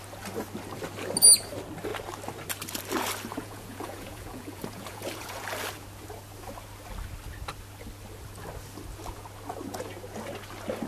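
Sea water lapping and sloshing against a rocky quay wall, with small splashes, and one short, sharp, high-pitched whistle about a second in.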